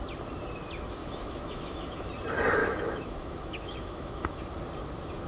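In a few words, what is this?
breathing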